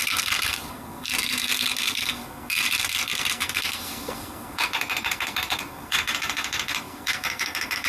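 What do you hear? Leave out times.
Typing on a KMG B60 60% mechanical keyboard with Clackbits switches on an aluminium plate and ABS GMK Masterpiece keycaps.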